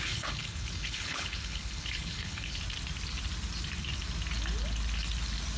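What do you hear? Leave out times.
Battered bananas deep-frying in hot oil in a wok, a dense crackling sizzle.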